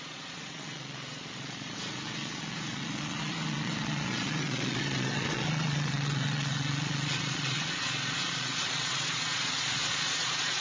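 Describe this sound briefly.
A banana cableway train of plastic-bagged banana bunches running along an overhead cable.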